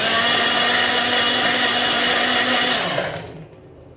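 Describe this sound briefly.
Electric countertop blender (mixer-grinder) pulsing a jar of mango pieces, sugar, water and ice cubes into juice.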